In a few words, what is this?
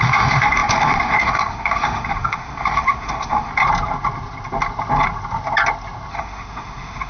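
off-road vehicle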